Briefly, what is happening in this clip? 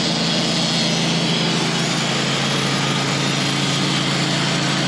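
Wood-Mizer portable bandsaw mill's engine running steadily while the band blade saws through a pine log.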